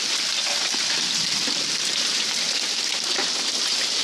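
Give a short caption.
Golf-ball-sized hail coming down with heavy rain: a dense, steady hiss of rain with many sharp, irregular hailstone impacts.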